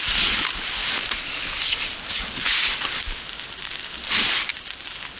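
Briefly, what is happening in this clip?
Sirloin steaks sizzling directly on glowing wood embers, with a steady hiss and frequent crackles and pops from the coals.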